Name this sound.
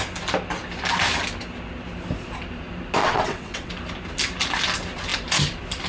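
card packaging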